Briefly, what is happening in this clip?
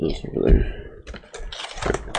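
Irregular clicks, taps and crackles of a clear plastic blister tray from a Pokémon card premium collection box as it is handled and pried open.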